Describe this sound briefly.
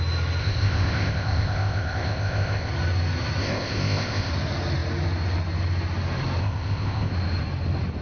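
A pair of Class 57 diesel locomotives passing close by. Their EMD two-stroke V12 engines give a deep, pulsing rumble, with a thin whine above that slowly rises in pitch.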